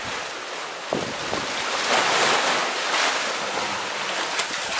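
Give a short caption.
Sea waves washing onto a beach, with wind gusting on the microphone.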